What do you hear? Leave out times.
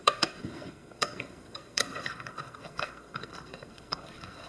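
Threaded screw clamp being unwound to release the compressed spring of a 4L60E 2-4 band shift servo: a run of small metallic clicks and ticks as the screw turns.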